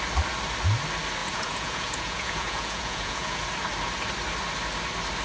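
Chicken wings frying in oil in a deep fryer at 375°F: a steady crackling hiss.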